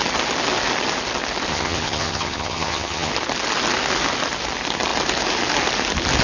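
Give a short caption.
Steady rain falling.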